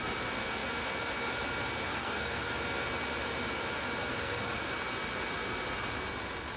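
Mercedes 560SL's 5.6-litre V8 idling: a steady hiss with a faint whine, going quieter over the last two seconds. Vacuum applied to the EGR valve opens it and feeds exhaust gas back into the engine, dragging the idle down toward a rough, near-stalling run.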